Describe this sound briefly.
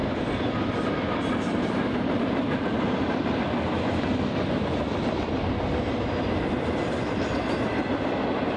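Freight cars of a manifest train rolling steadily past on the near track: the continuous noise of steel wheels running on the rails.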